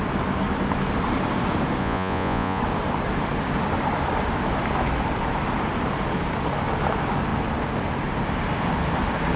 Pasadena, Kalifornien, USA - LA - pasadena intersection
LA - pasadena intersection, colorado / los robles; traffic and passengers;